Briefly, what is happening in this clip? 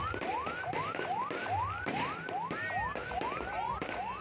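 An emergency vehicle's siren yelping.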